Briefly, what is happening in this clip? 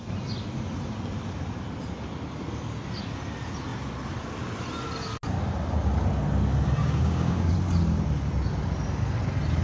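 Street traffic: cars driving along the road.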